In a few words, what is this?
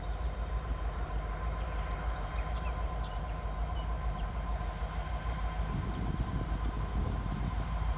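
diesel locomotive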